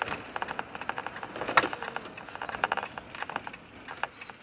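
Irregular rapid clicking and light rattling inside a pickup truck's cab, thinning out after about three seconds, with one sharper click about two seconds in.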